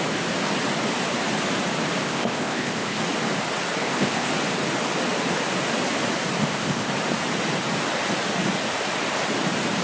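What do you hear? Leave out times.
Floodwater of a river in spate churning through the boil below a dam's outflow: a loud, steady rush of turbulent water.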